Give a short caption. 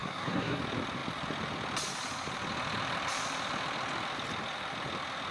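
1997 International dump truck's diesel engine running steadily at idle, with a couple of short hisses, some brief clunks and one sharp click.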